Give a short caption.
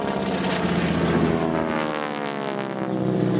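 Propeller-driven aerobatic plane's piston engine droning steadily overhead, its pitch shifting as it passes.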